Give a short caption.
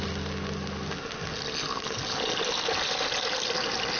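Beef stock poured in a steady stream into a stainless steel stockpot of caramelized onions.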